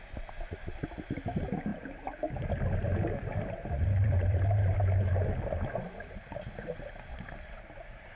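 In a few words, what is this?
scuba regulator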